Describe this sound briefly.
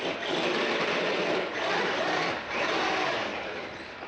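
Scale RC monster truck's motor whirring as it drives, rising and falling in swells as it speeds up and slows.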